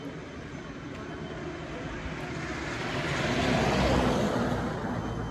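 A motor vehicle passing by: its engine and road noise swell to a peak about three and a half seconds in, then fade away.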